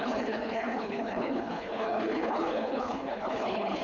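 Many women's voices chatting at once, overlapping into an indistinct hubbub with no single voice standing out.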